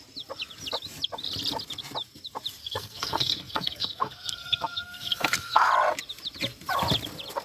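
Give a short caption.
A brood of chicks peeping in many short, high cheeps while a hen clucks among them.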